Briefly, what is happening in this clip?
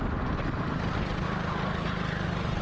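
An 18 hp super kart's engine running at racing speed, heard onboard.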